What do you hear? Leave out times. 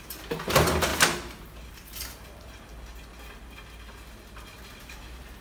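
Hinged plywood trap lid over a glass tank knocking as it tips and swings back while rats step onto it.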